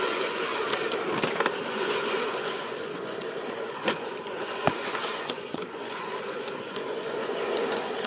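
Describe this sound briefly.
G scale model locomotive running along garden railway track.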